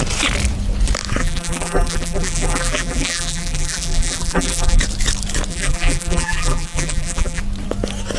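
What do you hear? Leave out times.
A cat chewing on a treat held in its paws, with many small irregular clicks of the bites and chews, over a steady low hum.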